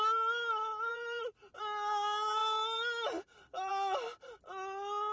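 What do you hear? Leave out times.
A human voice wailing in long, steady-pitched cries. There are three drawn-out wails, the last the longest.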